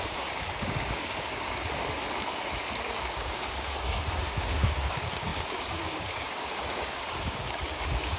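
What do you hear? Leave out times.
A dense school of farmed fish thrashing and splashing at the pond surface in a feeding frenzy, a continuous churning of water with a louder burst of splashing late on.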